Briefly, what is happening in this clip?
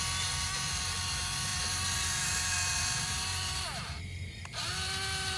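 Small electric gear motor of an RC toy tractor whining steadily as it drives, with a gearbox buzz underneath.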